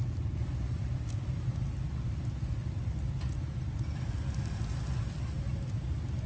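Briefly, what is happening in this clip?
Steady low rumble of road traffic.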